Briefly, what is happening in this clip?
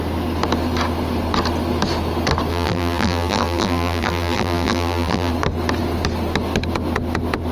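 Metal pick tapping and poking at a lump of gelled stop-leak sealant in a clear plastic container.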